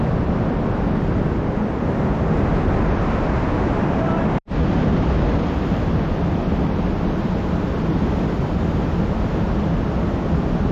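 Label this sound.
river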